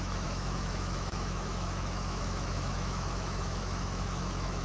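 Floodwater rushing in a steady torrent across a road, with the low, even hum of an idling vehicle engine underneath.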